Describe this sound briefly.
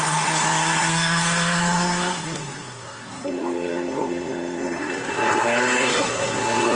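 Several rally cars driven flat out in succession, their engines revving hard and repeatedly climbing and dropping in pitch through gear changes.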